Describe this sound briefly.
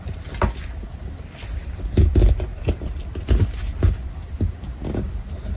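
A utensil clicking and scraping against a small clay rice pot as the cooked rice is stirred and lifted out.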